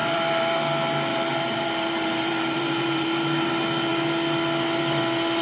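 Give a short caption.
Sieg KX3S CNC milling machine running, its spindle whining steadily at about 5000 rpm while an end mill cuts an aluminium block.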